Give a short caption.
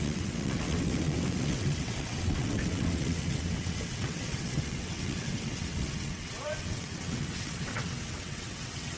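Wind buffeting the microphone in a storm.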